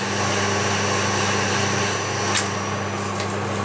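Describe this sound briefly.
Sandpaper rubbing against a wooden workpiece spinning on a wood lathe: a steady sanding hiss over the hum of the lathe's motor.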